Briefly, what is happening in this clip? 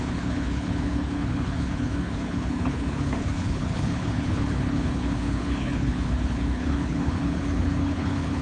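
Street traffic: cars driving by over a steady low engine hum.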